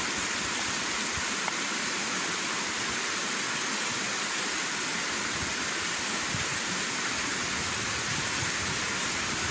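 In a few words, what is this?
river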